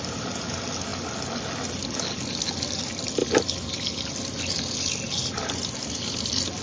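Kitchen tap running steadily into a stainless steel sink, with two light knocks a little before and after halfway as the fish and knife are handled.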